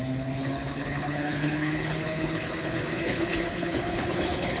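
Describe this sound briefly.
Green Perley Thomas streetcar running past: its electric traction motors whine in a set of tones that climb in pitch as it gathers speed.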